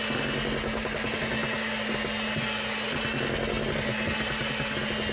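Electric hand mixer running steadily, its beaters whipping cake batter in a metal bowl, with a fast ticking and scraping where the beaters strike the bowl.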